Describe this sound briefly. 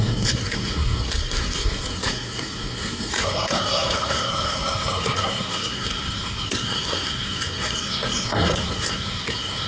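Irregular sharp strikes of a hand hoe chopping into soil and stones, over a steady high chirring of insects.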